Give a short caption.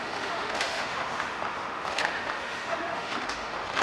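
Ice hockey in an arena: sharp clacks of sticks striking the puck and each other in a scramble at the net, about five in all, over a steady crowd and rink noise.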